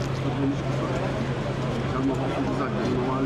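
Street-side ambience: faint background voices over a steady low hum and traffic noise.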